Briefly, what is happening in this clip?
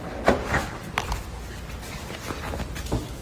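Scattered soft knocks, clicks and rustles in a quiet room.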